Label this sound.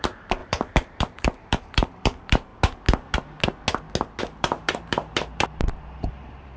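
clicking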